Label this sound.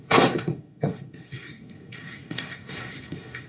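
mixing bowl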